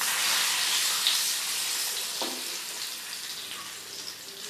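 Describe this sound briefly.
A tempering of bay leaf, nigella seeds and a dried red chilli sizzling in hot oil in a metal pan.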